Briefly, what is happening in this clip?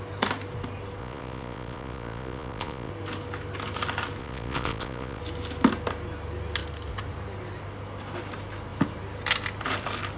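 Loose old metal screws clinking and rattling as a hand sifts through a plastic tub of them: irregular sharp clicks, sometimes several in quick succession.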